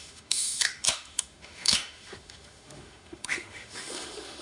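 Aluminium sparkling-water can being handled and drunk from close to the microphone: a few sharp clicks and knocks, with a short fizzy hiss about half a second in.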